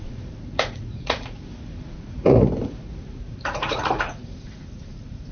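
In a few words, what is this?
paintbrush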